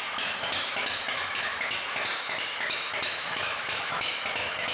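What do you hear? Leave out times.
Custom chopper's S&S V-twin engine idling, a steady rapid pulsing beat.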